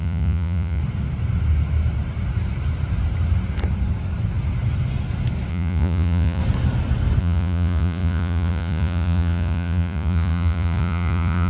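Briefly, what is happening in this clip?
Steady low rumble of road traffic and cars.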